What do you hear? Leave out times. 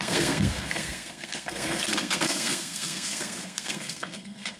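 Irregular handling noise from hands-on work.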